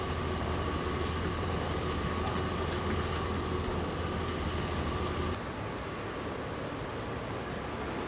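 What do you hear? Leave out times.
Parked Mitsubishi Fuso tour coach idling.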